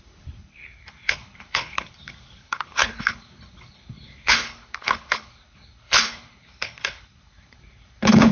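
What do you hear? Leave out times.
Plastic toy guns being handled and worked: irregular sharp plastic clicks and clacks.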